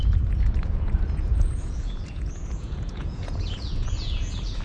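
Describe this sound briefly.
A cat chewing chunks of wet food close up, with a steady run of small mouth clicks.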